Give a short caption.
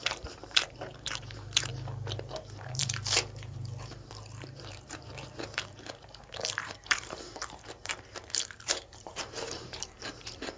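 Close-miked chewing of chicken gizzard curry and roti, with many wet mouth clicks and smacks at an irregular pace.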